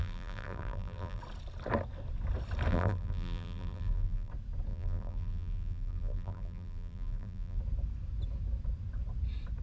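Wind rumbling on the microphone and small waves lapping against the hull of a Wilderness Systems Tarpon 120 sit-on-top kayak, with a couple of louder bumps about two and three seconds in.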